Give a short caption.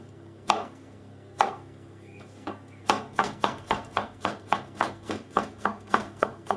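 Chef's knife chopping zucchini into small dice on a plastic cutting board: a few separate cuts.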